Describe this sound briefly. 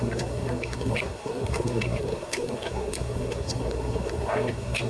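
Malayan flying fox chewing a piece of watermelon, pressing out the juice: faint, irregular wet clicks and smacks over a steady low hum.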